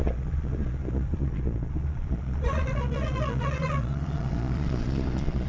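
Wind rush and motorcycle engine rumble while riding. Around the middle, an oncoming truck's warbling multi-tone horn sounds for about a second and a half.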